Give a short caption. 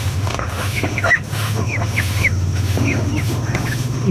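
Chickens clucking and giving many short, quick chirps as they feed from a dish of pellets, with a couple of sharp taps along the way.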